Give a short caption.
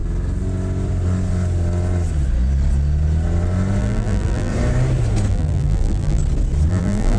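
A Lada's four-cylinder engine, fed by four motorcycle carburetors, pulling away under load. The revs climb and sag several times without building cleanly: the engine doesn't want to pull, which the driver puts down to the carburetors needing tuning.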